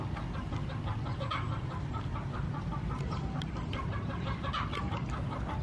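Chickens clucking in short repeated calls over a low steady rumble, with a few brief sharp sounds, the loudest about five seconds in.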